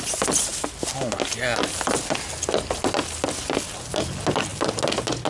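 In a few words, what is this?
hockey stick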